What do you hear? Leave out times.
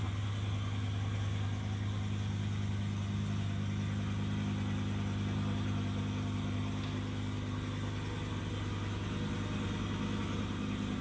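Twin-turbo Audi R8 V10 Plus 5.2-litre V10 idling steadily.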